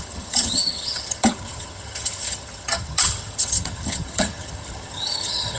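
A handful of separate metal clicks and knocks from the folding wheels and frame of a portable solar panel assembly being handled, the sharpest about three seconds in.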